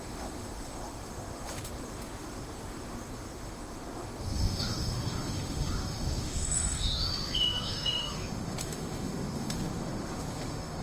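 Steady high-pitched insect chorus, crickets or similar, in the countryside. A low rumble comes in a little before the middle, and a few short high whistled notes sound a little after it.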